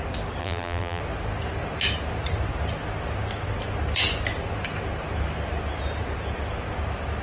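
A few small, sharp clicks, two of them louder and about two seconds apart, over a low steady hum.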